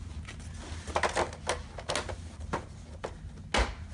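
Light clicks and taps of a clear plastic insert tray and game tokens being handled in a cardboard board-game box, with one sharp knock near the end.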